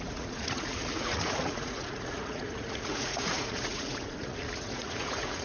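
Water splashing and sloshing beside the boat as a hooked white sturgeon thrashes at the surface, with wind noise on the microphone.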